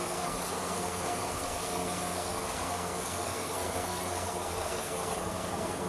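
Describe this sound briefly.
Twin-shaft shredder running under load, its counter-rotating blade shafts chewing up waste woven polypropylene bags: a steady motor hum under continuous rattling clatter.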